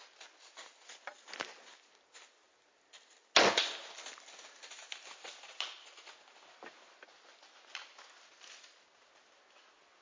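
A sudden loud sharp bang about three and a half seconds in, trailing off over about half a second, amid scattered crackling clicks.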